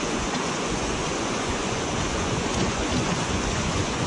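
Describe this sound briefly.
Water spilling over a stepped concrete dam spillway into the pool below: a steady rush of falling water.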